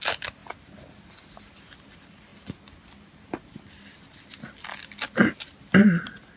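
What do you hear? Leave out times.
Hands undressing a plastic fashion doll: light fabric rustles, scrapes and small clicks as the clothes come off.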